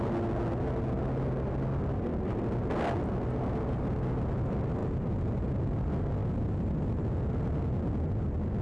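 Yamaha Aerox 155 scooter's single-cylinder engine running steadily and loud at cruising speed, its drone mixed with a steady rush of road noise. A brief sharp hiss cuts in about three seconds in.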